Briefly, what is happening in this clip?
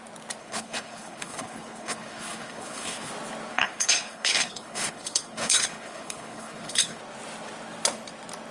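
Wood chisel being struck again and again as it cuts a hinge mortise deeper into a wooden door jamb.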